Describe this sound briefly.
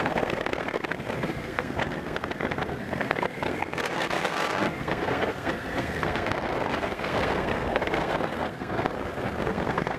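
Yamaha Wildstar V-twin cruiser motorcycle riding at road speed, heard as a steady rush of wind buffeting the handlebar-mounted microphone with the engine running beneath it.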